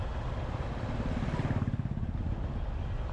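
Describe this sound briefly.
Honda XR190L's single-cylinder engine running as the motorcycle is ridden.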